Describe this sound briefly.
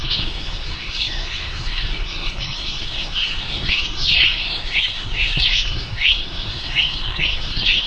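A chorus of several songbirds chirping and singing at once, with many short overlapping chirps and quick trills all the way through.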